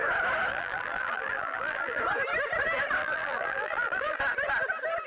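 A group of people laughing together, many voices overlapping without a break.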